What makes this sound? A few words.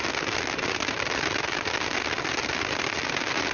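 firework fountain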